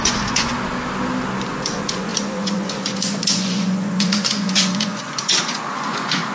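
Light clicks and taps from a feeder rod's sections and its clear plastic cover being handled, scattered irregularly, over a steady low hum that stops about four and a half seconds in.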